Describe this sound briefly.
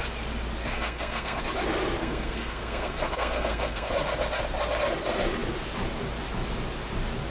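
Large bristle brush scrubbing thick red paint onto a primed canvas: a faint, dry rasping in several bursts of short strokes.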